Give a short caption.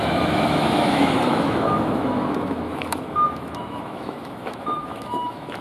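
A car passing close by on the street.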